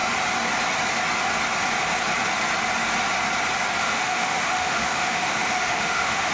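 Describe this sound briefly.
LNER A4 class steam locomotive No. 4498 standing with steam hissing steadily from it, with a steady whine mixed into the hiss throughout.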